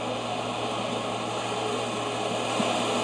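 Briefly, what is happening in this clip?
Steady background hiss with an even low hum underneath, and no distinct event.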